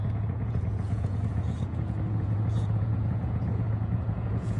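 Steady low engine rumble, swelling a little about halfway through.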